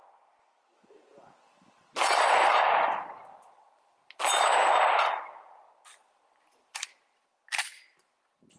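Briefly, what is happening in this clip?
Sig Sauer P320 9mm pistol fired at steel swinger targets.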